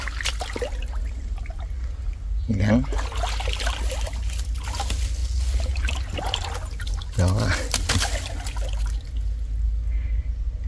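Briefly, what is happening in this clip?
A squirrel in a wire cage trap biting at the trap, a scatter of small clicks.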